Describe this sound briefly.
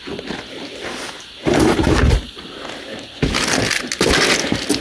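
Footsteps over littered floor, with plastic sheeting and debris crinkling and crunching underfoot.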